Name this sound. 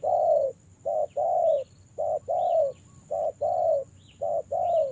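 dove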